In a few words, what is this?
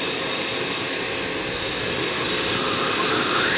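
air pump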